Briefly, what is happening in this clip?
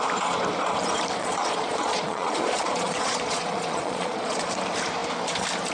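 Water splashing and lapping against a kayak hull in short irregular slaps, over a steady low electric hum from the kayak's Jarvis Walker trolling motor running.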